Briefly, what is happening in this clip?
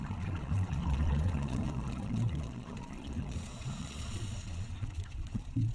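Underwater sound of scuba diving: rumbling, gurgling bubbles from a regulator's exhaust.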